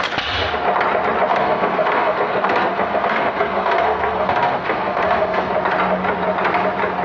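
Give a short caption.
1919 Economy 2½ hp Model E hit-and-miss engine running unloaded: a fast, even clatter throughout.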